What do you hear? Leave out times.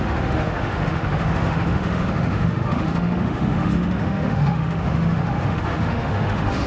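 Electric sugarcane roller juicer running with a steady hum, over continuous background chatter of a busy crowd.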